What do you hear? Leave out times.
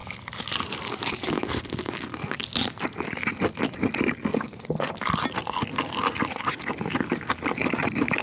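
Crispy fried chicken drumstick crust being eaten close to the microphone. First a quick run of small crackles.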